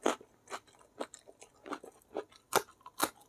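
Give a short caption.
Close-miked chewing of a mouthful of goat curry and rice eaten by hand: wet smacks and sharp crunchy clicks following one another irregularly.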